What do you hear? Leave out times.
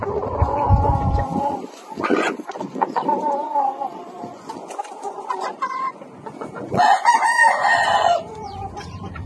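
Game roosters crowing several times.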